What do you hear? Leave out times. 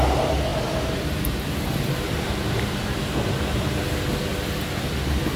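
RER A suburban train running along the track, heard from inside the carriage.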